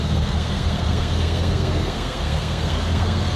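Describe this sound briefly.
Four-wheel-drive SUV's engine pulling through a flooded stream ford, its pitch rising and falling a few times as the driver works the throttle, over the steady rush and splash of the water.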